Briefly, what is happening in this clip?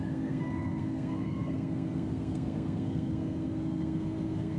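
Boeing 747-400 jet engine and airflow noise heard inside the cabin: a loud steady rumble with a low hum.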